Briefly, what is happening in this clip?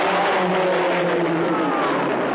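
Vintage racing cars passing at speed one after another in a road race, their engine notes gliding up and falling away as each goes by.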